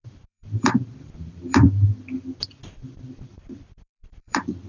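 A handful of faint, sharp clicks at irregular intervals over quiet room tone.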